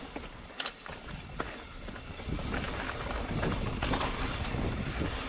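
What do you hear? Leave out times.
Mountain bike riding over a rocky trail: a steady rumble of tyres on rock and bike rattle.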